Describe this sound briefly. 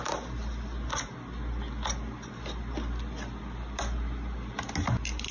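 Toy food pieces being handled and set into the compartments of a plastic Bentgo Kids lunch box: scattered light clicks, taps and plastic clatter.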